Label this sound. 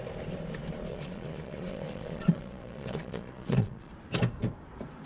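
golf cart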